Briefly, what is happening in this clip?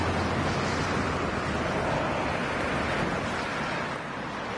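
Freight train rolling past at a distance: a steady rushing noise of wagon wheels on the rails that holds without a break.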